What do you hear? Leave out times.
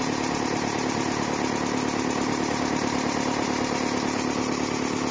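Engine-driven farm machine running at a steady speed: a continuous mechanical drone with a steady hum, unchanged throughout.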